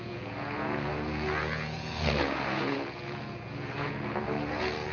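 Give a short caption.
Radio-controlled model helicopter flying and manoeuvring overhead: a steady whine from its rotor and motor.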